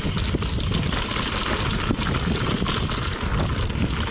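Mountain bike riding down a rough trail: tyres rolling over dirt and rocks and the bike rattling, a steady rumble full of quick clicks.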